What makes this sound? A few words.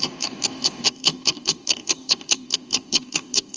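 watch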